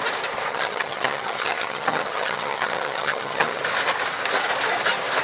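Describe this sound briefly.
EZ-GO golf cart driving along a dirt trail: steady tyre and road noise with many small clicks and rattles from the cart.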